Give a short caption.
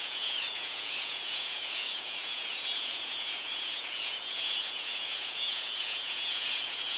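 A breeding colony of terns, mainly Arctic terns, calling all at once: a dense, unbroken chorus of many overlapping high, harsh calls.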